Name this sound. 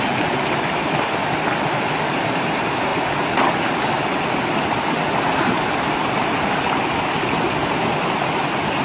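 stream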